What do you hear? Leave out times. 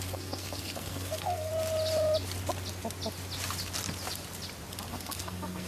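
Hens clucking now and then among scattered clicks and rustles, over a steady low hum.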